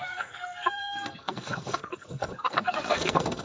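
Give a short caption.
Gamefowl chickens calling.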